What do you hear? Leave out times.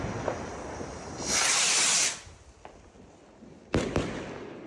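Funke/Argento 38 mm shell rocket.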